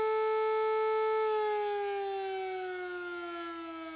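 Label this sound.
siren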